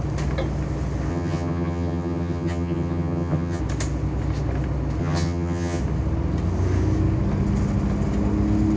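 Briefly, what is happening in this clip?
Double-decker bus's diesel engine heard from the upper deck, running steadily under road noise from tyres on a wet road.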